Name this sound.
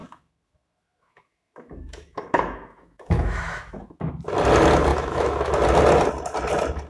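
sewing machine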